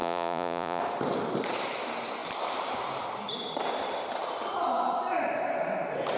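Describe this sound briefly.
A Basque pelota ball being struck and smacking off the walls and floor in a rally, a string of sharp impacts echoing around a large indoor court, with voices calling over it.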